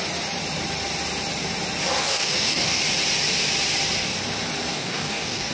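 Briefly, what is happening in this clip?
Compressed air hissing from a workshop air hose.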